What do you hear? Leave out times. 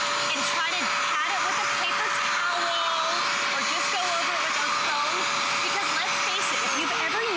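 Bissell Spot Clean Pro portable carpet deep cleaner running with a steady motor whine and suction hiss as its hand tool scrubs a spill out of the carpet.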